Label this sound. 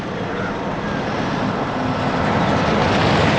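truck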